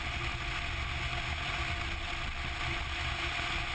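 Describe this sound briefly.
Porsche 944 Turbo driven at an easy, steady pace, heard from a camera mounted outside on the front wing: steady wind rush on the microphone and tyre and road noise over the running engine, with no sharp revving.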